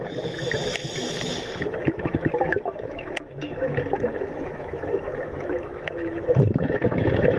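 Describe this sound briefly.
Scuba regulator breathing underwater.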